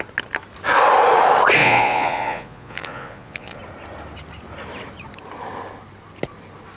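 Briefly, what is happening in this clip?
Plastic hose and fittings of a bucket chicken waterer being handled and connected: scattered clicks and rattles.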